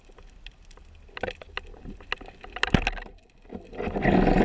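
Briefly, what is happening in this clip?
Underwater sound through a camera's waterproof housing: a low hiss with scattered faint clicks.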